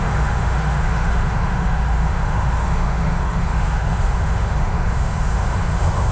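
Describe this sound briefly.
Subway train running at speed, heard from inside the car: a steady, loud rumble of wheels on the track with a faint constant high tone.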